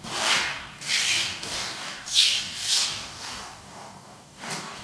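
Palms sliding and rubbing a pasted vinyl wallpaper strip along the wall, nudging it edge to edge against the previous strip: a series of about five short papery swishes.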